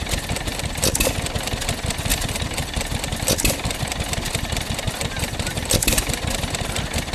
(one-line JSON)
{"title": "Welburn, York, UK - john deere model e 1938 ...", "date": "2022-07-26 12:35:00", "description": "john deere model e 1938 stationary engine ... petrol ... 1 and half hp ... used for water pump ... corn shellers ... milking machine ... washing machine ... sheep shearing ...", "latitude": "54.26", "longitude": "-0.96", "altitude": "47", "timezone": "Europe/London"}